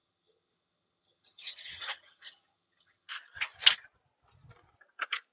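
Banarasi sarees being handled and laid on a counter: cloth rustling in a few short bursts, with a couple of soft thuds.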